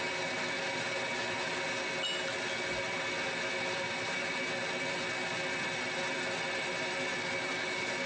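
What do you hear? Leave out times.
Table saw ripping a twisted oak board lengthwise, running together with a dust collector and shop fan: a loud, even whining drone that holds steady without a break.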